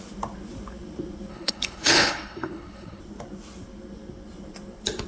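A small kitchen knife slicing a stick of butter on a butter dish, making a few light clicks and taps, with one sharp, louder clack about one and a half seconds in.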